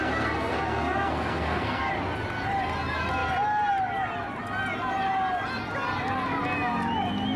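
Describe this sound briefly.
Track-meet crowd cheering and shouting encouragement to runners in an 800 m race, many voices overlapping.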